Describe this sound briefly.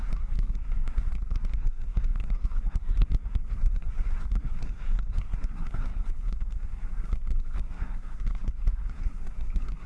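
Mountain bike rattling and crunching over a rocky gravel trail, with many small knocks, under a steady heavy rumble of wind on the action camera's microphone.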